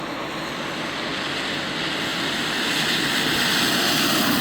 Soundscapes > Urban
Car passing by 15
tyres, driving, car